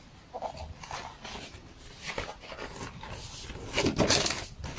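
Paper rustling and handling noises as pages of a spiral-bound desk calendar are turned over, with the loudest rustle about four seconds in.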